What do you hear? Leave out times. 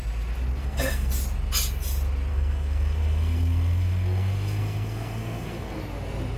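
Hino truck's diesel engine heard from inside the cab while driving: a steady low rumble whose pitch rises and falls a few times as the truck pulls away and gathers speed.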